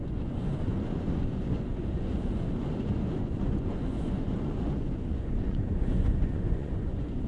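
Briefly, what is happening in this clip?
Wind rushing over a camera microphone during paraglider flight: a steady, low, buffeting rumble of airflow.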